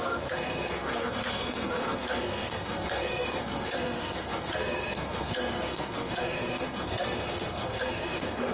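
Conformal coating machine at work: the SV70 coating valve and its gantry robot give an even run of sharp clicks, about two a second, with short motor whines between them.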